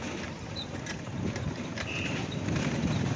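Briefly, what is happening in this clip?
Rattling and road noise of a moving rickshaw, with many small clicks and knocks from the frame.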